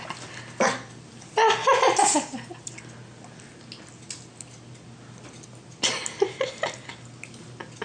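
Short, high-pitched vocal sounds: one falling call about one and a half seconds in and another about five and a half seconds in, over a faint steady hum.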